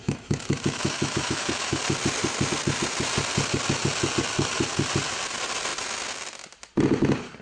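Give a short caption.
Sky Painter 'Stink Eye' 140-shot 500-gram fireworks cake firing.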